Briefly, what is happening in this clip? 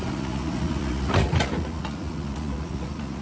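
JCB backhoe loader's diesel engine running steadily under load as the backhoe digs earth and rock.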